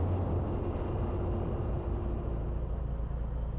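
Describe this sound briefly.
Peterbilt 362 cabover's Caterpillar 3406B diesel running steadily at road speed, a constant engine drone over road noise.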